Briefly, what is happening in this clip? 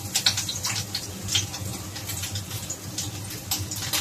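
Pork cheek sizzling in a covered wok, a steady hiss full of small crackling pops.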